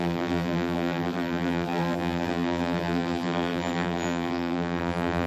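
Freight train rolling along the track, a steady noise of its wheels on the rails.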